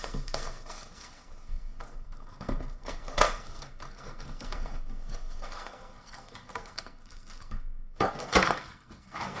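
Upper Deck hockey card box being opened by hand and its foil-wrapped packs pulled out and handled: irregular rustling and crinkling of cardboard and wrappers, with sharper clacks about three seconds in and again near the end.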